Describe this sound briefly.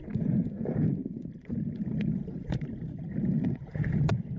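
Muffled underwater rumbling and gurgling of river water moving around the camera as a diver swims near the bottom, coming in uneven surges, with a few sharp clicks and knocks.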